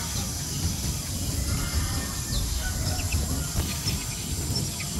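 Outdoor rural ambience: a steady low rumble with faint, brief bird chirps here and there.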